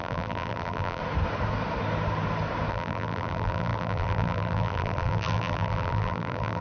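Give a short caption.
Steady low background hum with a faint steady tone above it, and a few faint taps.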